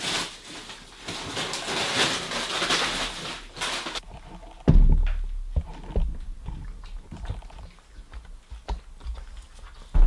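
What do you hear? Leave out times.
A Boston terrier puppy eating dry kibble from a bowl on a hard floor: scattered small clicks and crunches with several low thumps.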